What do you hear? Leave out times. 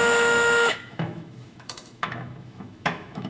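Cordless electric screwdriver working the Phillips screws out of an aluminium equipment case.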